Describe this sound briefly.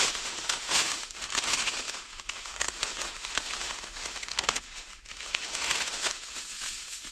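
Dry fallen leaves rustling and crackling as gloved hands push through the leaf litter and dig a mushroom out of the forest floor.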